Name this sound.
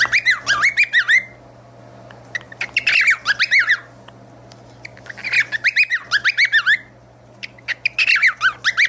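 cockatiel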